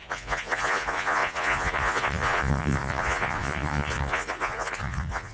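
Small audience clapping, a dense patter of handclaps that thins out and fades near the end.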